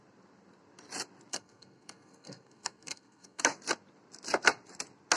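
Clear plastic packaging crackling and crinkling as it is handled, a run of irregular sharp crackles beginning about a second in.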